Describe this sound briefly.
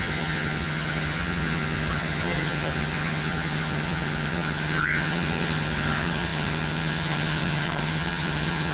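Hot oil sizzling steadily as food deep-fries in a large karahi, over a steady low hum.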